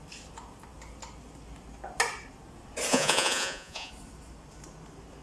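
A metal teaspoon clinking and scraping against a pan while filling is spooned into dry cannelloni tubes. There is a sharp clink about two seconds in, then about a second of scraping and rattling, with a few faint ticks earlier.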